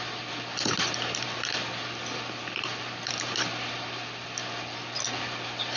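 Scattered short, sharp crackles from eating popcorn out of a foil snack bag: the bag crinkling as it is handled and popcorn crunching, the loudest about a second in.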